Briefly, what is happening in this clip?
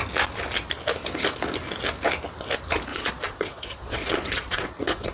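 Close-miked chewing of bibimbap and kimchi.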